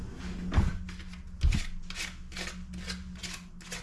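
Kitchen utensil work: two dull knocks, then a quick regular run of short scraping strokes, about three or four a second, with a low steady hum underneath.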